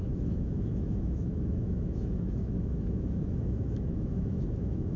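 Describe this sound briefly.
Steady low roar inside the cabin of an Airbus A330 climbing shortly after takeoff: engine and airflow noise, with no change in level.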